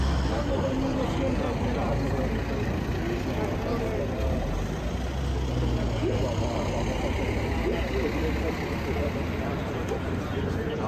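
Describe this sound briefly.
Street traffic: a car passing with a low rumble, over a low murmur of voices.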